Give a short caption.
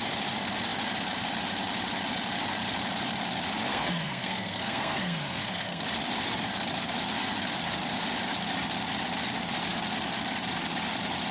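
Pulling tractor's racing engine running loudly at a fast idle.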